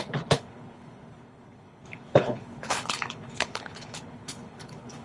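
Handling noise as items are moved and set in place: a brief cluster of light knocks and crinkles at the start, then a louder run of knocks, taps and rustles from about two seconds in, lasting around two seconds.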